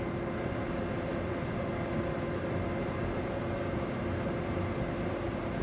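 Steady fan hum from running equipment, with a few constant tones and no change throughout.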